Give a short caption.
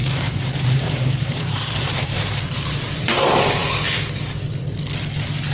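Clay pebbles being raked and spread over potting soil by a hand in a plastic glove: irregular crunching scrapes with some crinkling of the glove.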